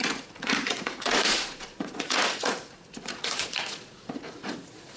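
Gloved hands working the end cap off a cardboard shipping tube: a run of short scraping, crunching rasps of cardboard and cap, the loudest about a second in.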